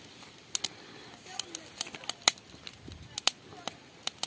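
Small campfire of dry grass and twigs crackling, with irregular sharp pops as it catches.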